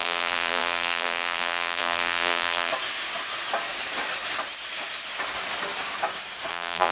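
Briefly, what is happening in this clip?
AD60-class Beyer Garratt steam locomotive 6029 and its passenger train passing close by with a steady hiss of steam and rolling wheels.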